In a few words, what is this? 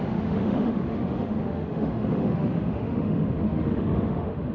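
fighter jet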